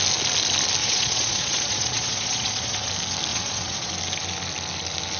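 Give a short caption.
Fish frying in hot oil in a small wok, a steady sizzle.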